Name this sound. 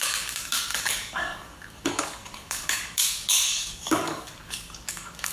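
lobster shell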